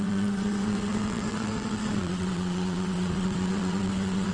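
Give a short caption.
Honda CBR600RR inline-four engine pulling under acceleration, its note climbing slowly.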